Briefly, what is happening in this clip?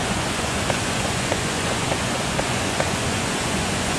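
Steady outdoor hiss of background noise.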